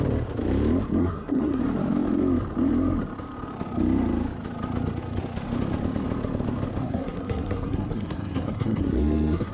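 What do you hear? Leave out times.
Two-stroke dirt bike engine ridden over rough trail, the throttle blipped on and off again and again so the revs keep rising and falling.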